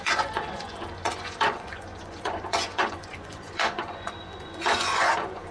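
Metal spatula stirring thick gravy in a metal kadai, giving irregular scrapes and knocks against the pan. The sharpest knock comes about 4 seconds in, and a longer scrape follows about a second later.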